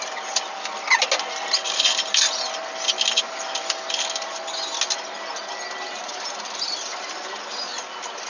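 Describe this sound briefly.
Scattered light clicks and taps of small metal hardware being handled and fitted on a steel press frame, coming in short clusters over a quiet background.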